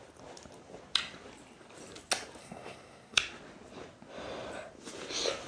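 Close-up eating sounds of fufu and ogbono soup being eaten by hand: wet mouth and lip smacks while chewing, with three sharp smacks about a second apart, then softer wet chewing near the end.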